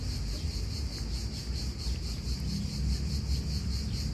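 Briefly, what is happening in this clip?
Steady, high-pitched insect trill with a fast, even pulse, over a low rumble.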